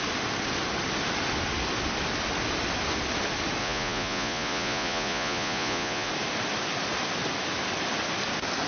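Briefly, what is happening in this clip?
Swollen, flood-brown mountain brook rushing and churning over rocks in whitewater rapids: a steady, loud, unbroken rush of water.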